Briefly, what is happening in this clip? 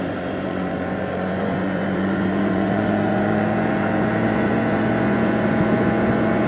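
Honda Giorno 49cc scooter's single-cylinder engine pulling up to speed.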